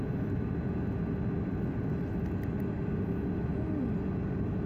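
Steady loud roar of a vehicle in motion, with a constant low hum running through it.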